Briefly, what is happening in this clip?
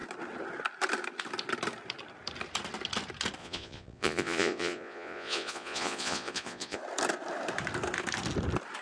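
Many balls rolling and clattering down long chutes, knocking against each other and the chute walls in a dense rattle.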